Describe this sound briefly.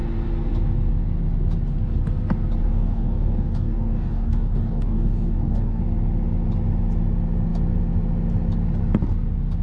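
2021 Komatsu HM400-5 articulated haul truck's diesel engine idling steadily.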